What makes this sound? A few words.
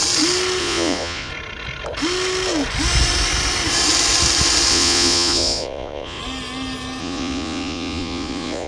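RC excavator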